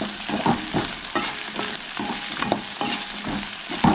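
Onions frying in hot oil, sizzling steadily while being stirred, with frequent irregular scrapes of the utensil against the pan.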